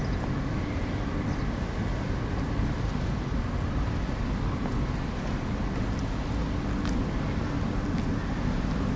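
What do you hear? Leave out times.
City street ambience: a steady rumble of traffic with a constant low hum running through it, and a few faint ticks.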